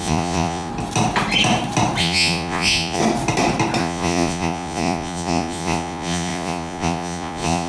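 Irregular light taps, rustles and crinkles of paper cupcake liners in metal muffin tins as cheesecake crumb crust is pressed down by hand, over a faint steady hum.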